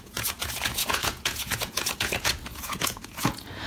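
Tarot cards being shuffled and flicked through in the hands: a quick, irregular run of soft card clicks and slides.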